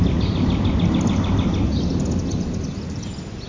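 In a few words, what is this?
jet aircraft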